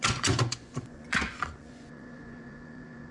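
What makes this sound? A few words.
coffee machine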